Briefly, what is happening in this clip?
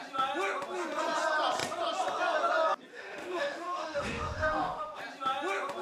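Several men shouting and yelling over boxing-glove sparring.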